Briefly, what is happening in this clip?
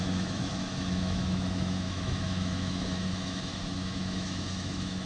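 Kubota DC70 rice combine harvester's diesel engine running steadily under load with a deep hum as it harvests, slowly growing fainter as the machine moves away.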